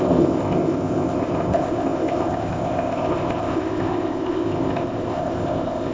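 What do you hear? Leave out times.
Claas Jaguar 950 forage harvester chopping maize through its Kemper 360 header: a steady machine drone with a held whine.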